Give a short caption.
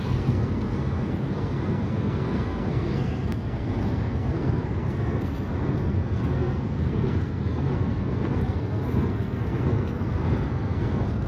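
CSX freight train cars rolling across a steel trestle bridge: a steady low rumble of wheels on rail and the ringing steel structure, with a few brief clatters along the way.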